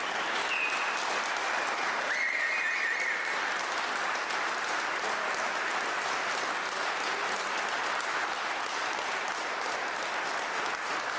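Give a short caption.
Audience applauding steadily, a dense run of many hands clapping.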